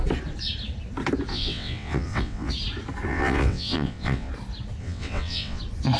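Cabin air filter's plastic frame knocking and scraping against its housing as it is pushed back into the slot behind the glovebox: a string of irregular sharp knocks, the loudest near the end.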